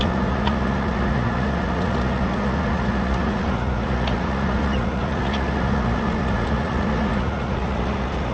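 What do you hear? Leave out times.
Tow truck's diesel engine running steadily with a constant hum while its winch reels in the line, pulling a pickup out of a ditch.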